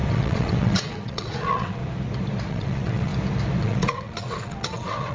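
A spoon scraping and clinking against a coated cooking pot as food is scooped out, with a cluster of sharp clinks about half a second in and another about three and a half seconds in, over a low steady hum.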